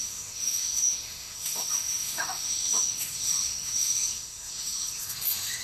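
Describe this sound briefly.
Outdoor insect and bird sounds: a high-pitched insect trill repeating in long phrases.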